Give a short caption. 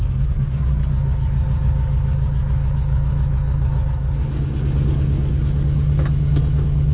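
Volkswagen Karmann Ghia's air-cooled flat-four engine idling steadily.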